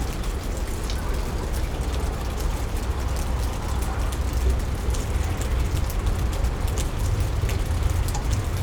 Chem. des Ronferons, Merville-Franceville-Plage, France - Summer Thunderstorm
Rain, Thunderstorm and animals, Zoom F3 and two mics Rode NT55.
Normandie, France métropolitaine, France, 20 July, 13:47